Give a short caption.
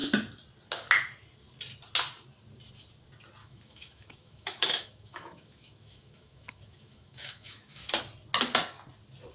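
Scattered clicks, knocks and rustles of small containers being handled and set down on a tabletop while a small packet and a cup are worked with, as yeast is made ready for elephant toothpaste.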